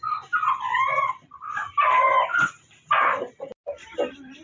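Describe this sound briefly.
Chicken crowing.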